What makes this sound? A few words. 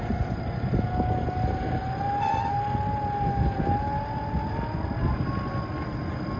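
SUV engine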